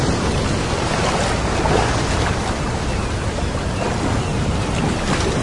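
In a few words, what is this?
sea waves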